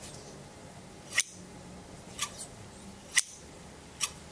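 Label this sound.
scissors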